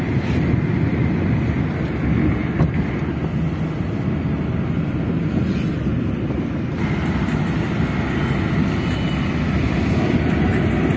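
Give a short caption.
Steady road and engine noise heard from inside a moving car's cabin: a continuous low rumble of tyres and engine at cruising speed.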